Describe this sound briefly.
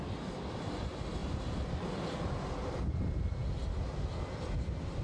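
Boeing 747-400 airliner taxiing, its four jet engines running at low taxi power: a steady rumbling hiss.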